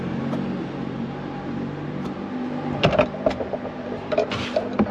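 A steady low mechanical hum that fades about halfway through, then clicks and knocks of hands handling tools and parts on the plastic dash.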